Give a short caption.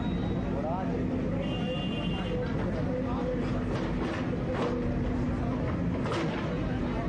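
Backhoe loader engine running steadily, with several sharp knocks as its bucket breaks up concrete slabs, over the voices of a crowd.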